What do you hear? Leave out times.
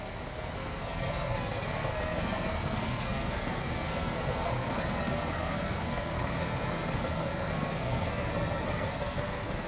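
Large truck engines idling steadily in the open air, a low rumble under a broad noise.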